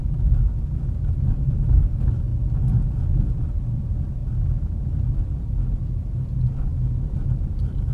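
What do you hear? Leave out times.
A car driving: a steady low rumble of engine and road noise.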